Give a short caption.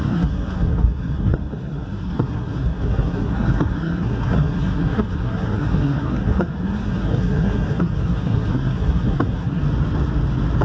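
Car driving on a wet road in the rain, heard from inside the cabin: steady road and tyre noise with scattered light ticks of raindrops.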